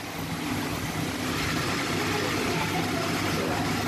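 Steady low hum and rumble of machinery, with indistinct voices coming in near the end.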